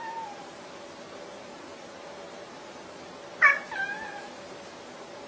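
Domestic cat meowing twice: one call right at the start and another about three seconds in, each starting sharply and falling in pitch.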